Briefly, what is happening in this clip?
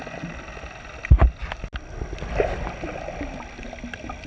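Muffled underwater sound from a GoPro in its waterproof housing on a snorkeler's chest.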